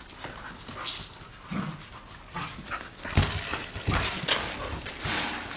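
Two dogs scrambling after a football on a tiled floor: claws clicking and scrabbling on the tiles, panting, and a couple of dull thumps about three seconds in, the loudest moment.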